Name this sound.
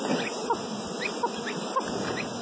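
chukar partridge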